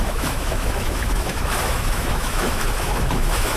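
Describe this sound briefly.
Wind buffeting the microphone over the rush of choppy water along the hull of a small wooden sailing skiff (a Melonseed skiff) underway. Waves slap and splash against the bow now and then.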